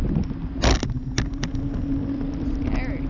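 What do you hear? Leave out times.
Wind buffeting the microphone of a parasail-mounted camera as a low rumble.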